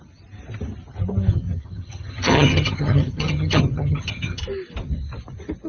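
Low, hushed voices of people murmuring, with scattered clicks and rustling. A brief, loud rustle about two and a half seconds in is the loudest sound.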